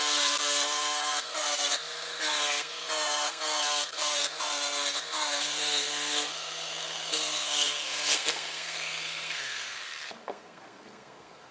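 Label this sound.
angle grinder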